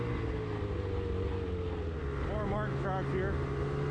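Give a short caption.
Snowmobile engine running under way on a snowy trail, its pitch rising and falling a little with the throttle.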